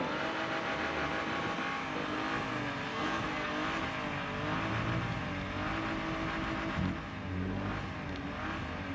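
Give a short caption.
BMW E46 3 Series engine held at high revs, its pitch rising and falling again and again, while the rear tyres spin in a smoky burnout and donuts. Under the engine there is a hiss of tyre noise.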